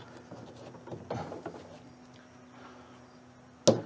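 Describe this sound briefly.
Light clicks and rattles of the window glass and regulator parts being handled and lined up inside a VW Beetle door.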